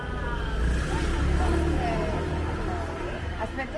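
Motor scooter riding past close by, its engine swelling about a second in and fading over the next couple of seconds, with people talking around it.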